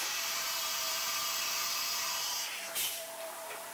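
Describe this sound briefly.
Fadal CNC vertical machining center milling a 3-D surface in plastic with a two-flute ball end mill: a steady spindle whine over the cutting noise.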